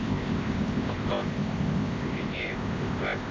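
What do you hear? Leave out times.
Electric arc furnace running on UHP 400 mm graphite electrodes: a loud, steady roar of the arcs with a strong low hum.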